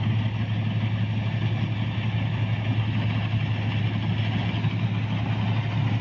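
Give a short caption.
Rice combine harvester, a 1545 model, running under load as it cuts paddy: a loud, steady low engine hum with the even churning of the threshing machinery.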